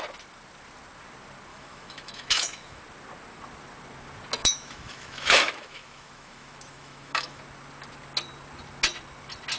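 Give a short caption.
Metal clanks, knocks and rattles from the outside reels of a gang reel mower being unpinned and dropped from their standing-up position onto the grass. The knocks come at irregular intervals, some ringing briefly.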